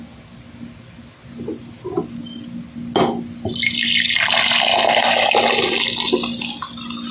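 A single sharp knock, then liquid poured in a stream through a wire-mesh strainer into a metal pot. The pouring starts about a second after the knock and trails off toward the end.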